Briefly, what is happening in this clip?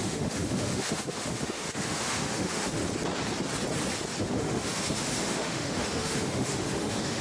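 Steady rush of wind on the microphone of a camera carried by a skier running down a groomed piste, mixed with the hiss and scrape of skis on packed snow, swelling and easing through the turns.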